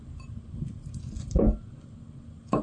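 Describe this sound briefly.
Wooden spoon mixing rice, cockles and chives in a ceramic bowl: soft squishing and stirring, with three sharp knocks.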